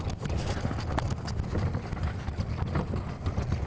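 Dog sledge running fast over hard, uneven snow: a dense, irregular rattle of knocks and scrapes from the sledge and its runners over a low rumble.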